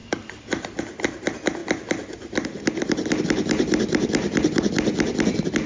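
Plunger of a glass French press pumped rapidly up and down through milk to froth it. The plunger makes a quick rhythmic clacking, about four strokes a second, while the rush of the milk being whipped through the mesh grows louder; it stops suddenly about five and a half seconds in.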